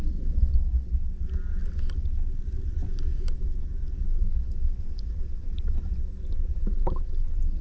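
Muffled low rumble of water moving around a GoPro's waterproof housing while it is held underwater, with a few faint clicks scattered through it.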